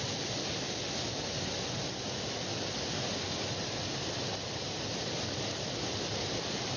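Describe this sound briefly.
Steady rushing of water pouring through a lake's overflow outlet, an even, unbroken wash of sound.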